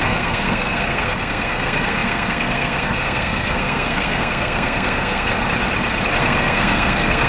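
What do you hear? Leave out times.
Heavy vehicle engine running steadily.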